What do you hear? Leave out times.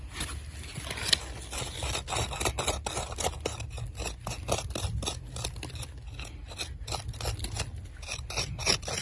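Small hand digging tool scraping into packed soil in quick, repeated strokes.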